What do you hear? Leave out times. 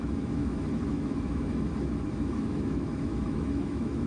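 Cabin noise of a Boeing 737 taxiing after landing: a steady low rumble of the jet engines at idle, with a thin steady hum on top.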